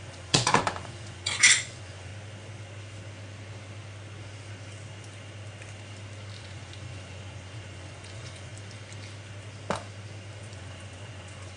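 A kitchen knife knocking against a plastic cutting board: two short clattering knocks about a second apart near the start, and a single sharp tap later. A steady low hum runs underneath.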